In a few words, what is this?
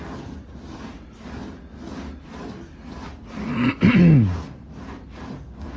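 English wheel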